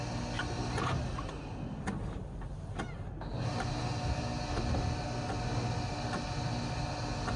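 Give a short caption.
Steady hum of a boat engine, with a kitchen knife chopping a small flounder through the bone into thin slices on a plastic cutting board: scattered short knocks.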